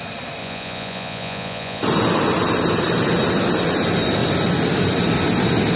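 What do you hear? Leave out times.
F-35B Lightning II's F135 turbofan running at taxi power: a steady whine with several high tones over a rushing hiss.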